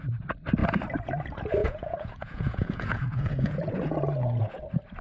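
Muffled underwater sound picked up by a submerged action camera: water gurgling and sloshing around the housing, with many small knocks and a low intermittent hum.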